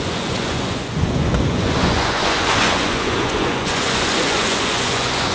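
Machine-made wave in a Wavegarden surf pool breaking and rushing, a steady churn of white water, with wind buffeting the microphone.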